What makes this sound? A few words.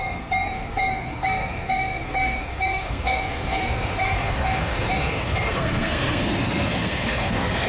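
freight train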